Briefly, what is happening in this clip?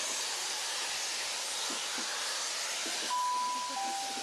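Passing steam locomotive with a steady loud hiss and rush of steam and exhaust.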